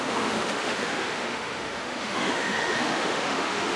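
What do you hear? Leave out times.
Small waves washing and breaking on the shore in a steady rush.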